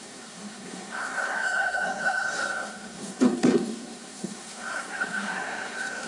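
A rooster crowing twice, each crow one long drawn-out call of well over a second. A single sharp knock falls between the two crows and is the loudest sound.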